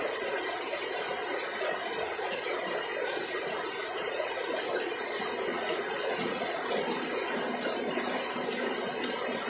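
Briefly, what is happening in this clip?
Heavy rain pouring steadily, an even hiss of rain on leaves that never lets up.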